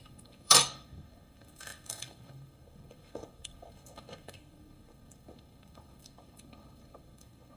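A crunchy bite into a hard-shell taco about half a second in, a smaller crackle a second later, then faint crunchy chewing with scattered small clicks.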